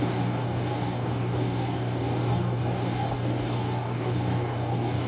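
Steady low hum with a faint even hiss over it; no distinct knocks or clinks.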